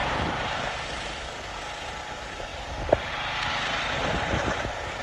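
Riding lawnmower engine idling faintly, with a single knock about two and a half seconds in.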